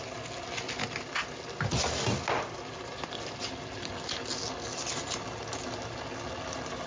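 A metal spoon clinking against a glass jar of dried parsley: two sharp knocks a little after one and a half seconds in, the second the loudest, then a run of lighter clicks.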